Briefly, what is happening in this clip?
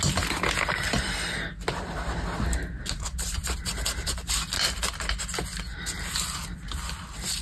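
A sheet of paper being folded, creased and rubbed flat by hand on a cutting mat: irregular crinkling, rustling and crackling.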